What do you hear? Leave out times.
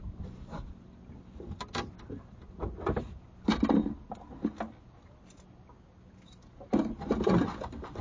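Irregular knocks, thumps and clatter on a fishing boat's deck as a netted fish and the landing net are handled.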